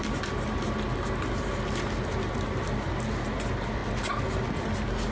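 Month-old Maltese puppies wrestling on a quilted blanket: soft scuffling with light ticks of paws and claws, and one short high squeak about three and a half seconds in.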